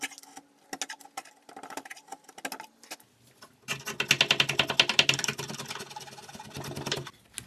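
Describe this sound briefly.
Hand-tool woodwork on a workbench.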